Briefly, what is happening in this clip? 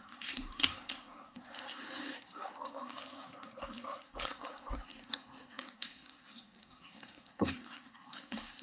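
Close-up eating sounds: wet chewing, sucking and lip smacks as meat is gnawed off a chicken bone, with many sharp mouth clicks at irregular moments.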